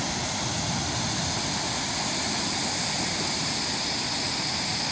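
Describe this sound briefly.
Steady wash of ocean surf breaking on a sandy beach.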